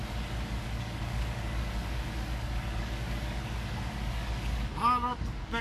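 Steady low rumble of a moving car heard from inside the cabin: engine and tyre-on-road noise while driving. A brief voice cuts in near the end.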